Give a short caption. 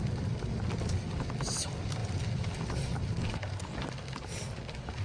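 Trek 920 gravel bike rolling over a dirt and gravel trail: tyres crunching over loose stones with scattered clicks and rattles from the bike, over a steady low rumble of wind on the handlebar-mounted microphone.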